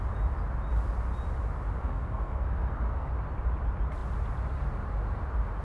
Nordviertel, Essen, Deutschland - essen, thyssen-krupp, fallow ground
In einem ehemaligen Industrieareal der Firma Thyssen-Krupp nahe einem altem Förderturm. Derr klang von Krähen in dem verlassenen Gelände und in weiterer Entfernung der Klang eines ferngesteuerten Fahrzeugs mit elektrischem Motor.
Inside a formerly industrial used areal of the company Thyssen-Krupp near an old shaft tower. The sound of crows and in the distance the high pitch signal of an remote controlled electric motor car.
Projekt - Stadtklang//: Hörorte - topographic field recordings and social ambiences
16 April 2014, 16:30